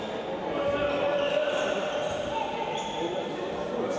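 Handball being bounced on a wooden sports-hall court, with several overlapping voices of players and onlookers, all echoing in a large hall.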